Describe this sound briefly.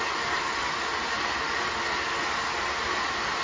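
Electric stand mixer: a few knocks as its tilt head is lowered into place.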